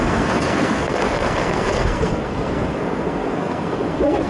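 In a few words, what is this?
ocean waves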